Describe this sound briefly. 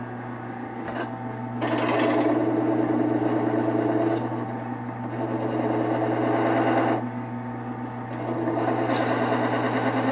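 Wood lathe running with a steady hum.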